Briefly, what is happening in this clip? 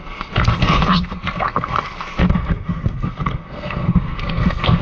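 Sea water lapping and splashing against a surfboard right by the microphone, in irregular splashes over a low rumble of wind on the microphone.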